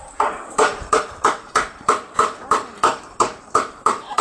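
Hammer driving nails into a wooden post of a timber house frame: evenly spaced blows, about three a second, each with a short ring.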